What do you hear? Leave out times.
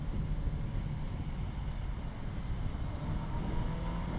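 Suzuki B-King's 1340 cc inline-four engine running at highway speed under a heavy rush of wind.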